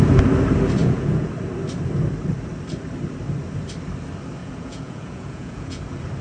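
A deep rumble swells up suddenly and fades over about two seconds into a low, steady rumble. Faint ticks come every second or so.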